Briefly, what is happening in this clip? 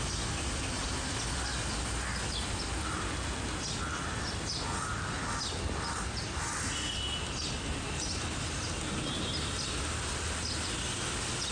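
Crows cawing now and then over a steady low rumble of outdoor background noise.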